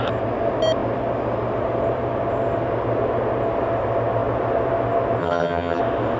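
Lockheed C-130H Hercules running steadily on the ground: a continuous turbine drone with a steady whine over a low hum.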